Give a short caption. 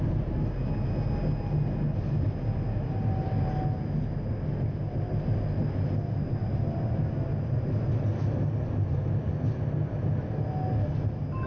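Interior noise of a Vityaz low-floor tram running along the track: a steady, loud low rumble of wheels on rails, with a few sharp clicks from the track.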